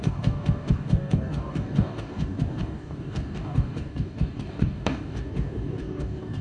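Chef's knife rapidly chopping food on a plastic cutting board: quick, even knife strikes, about five a second, with one louder chop about five seconds in.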